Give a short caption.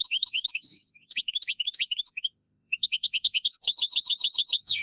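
European goldfinch singing.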